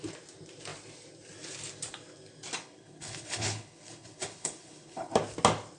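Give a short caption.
Kitchen handling sounds: irregular knocks, taps and rustles as hands work a cardboard carton, a whole fish and a roll of cling film on the countertop, with a faint steady hum underneath.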